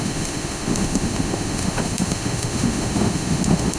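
Fire in an outdoor fire pit crackling softly, with two sharp pops, one about two seconds in and one near the end.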